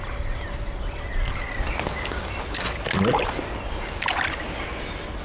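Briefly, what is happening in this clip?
Water splashing at the edge of a creek as a small brown trout is let go by hand.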